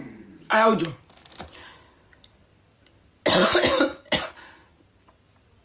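A woman makes two short wordless voice sounds near the start, then coughs loudly about three and a half seconds in, with a second, shorter cough just after.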